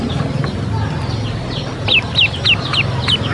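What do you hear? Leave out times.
Ducklings peeping.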